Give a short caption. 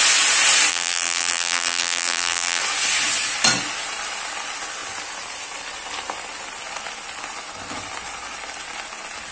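Sliced onions and spices sizzling in hot oil in a metal karahi, stirred with a spatula.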